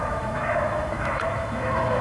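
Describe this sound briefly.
A pack of deer hounds baying faintly on a chase, their voices blending into a wavering drone.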